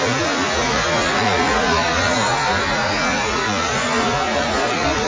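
Electric 1:10 RC touring cars running: faint, high motor whines that rise and fall as the cars accelerate and brake, over a steady low hum.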